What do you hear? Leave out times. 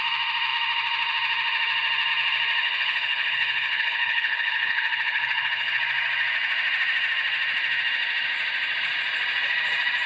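Blade Nano S3 micro RC helicopter hovering close overhead: a steady, high-pitched motor whine over a low rotor hum that swells and fades.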